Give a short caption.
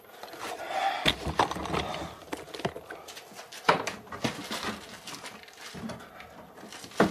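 Irregular knocks and bangs on wood: a plank cabin door and its metal latch being handled and pushed against the frame as someone struggles to shut it.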